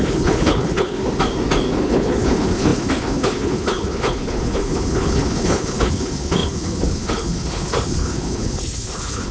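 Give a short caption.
Bombardier R62A subway train running into a station.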